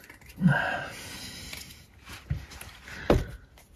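A few sharp knocks and some handling noise as a hand reaches in around a motorcycle's front brake caliper and disc, with a short murmur about two-thirds of a second in. The second knock, near the end, is the loudest.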